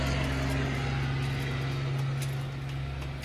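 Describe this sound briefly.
Steady low hum of a motor vehicle engine running, over street noise.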